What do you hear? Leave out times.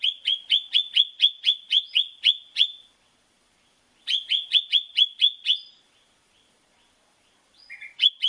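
Lesser green leafbird (cucak ijo mini) singing.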